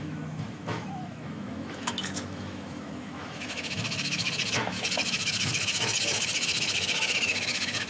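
A small hand tool scrubbed rapidly against the bark of a sanh nam điền (Ficus) bonsai stump to clean it, a dry scratchy rubbing that starts about three and a half seconds in, runs for about four seconds, and comes back briefly about a second later.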